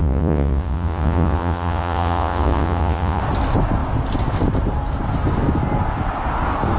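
Steady street traffic noise with wind buffeting the microphone, heaviest as a low rumble, with a few faint clicks.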